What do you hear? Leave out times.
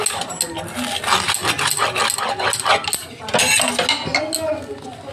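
Crisp toasted bread crunching and crackling in many irregular small clicks as a rotary pizza-cutter wheel is rolled through a grilled sandwich on a paper plate.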